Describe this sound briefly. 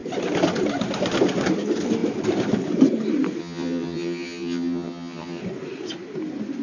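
Many racing pigeons cooing together in a steady, overlapping low burble, with a few bursts of wing flapping.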